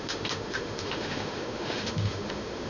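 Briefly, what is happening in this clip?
Thin plastic tray crackling and clicking as a small child steps and shuffles on it, in scattered bursts.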